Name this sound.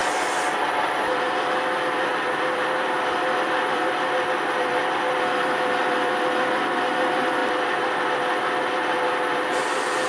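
lathe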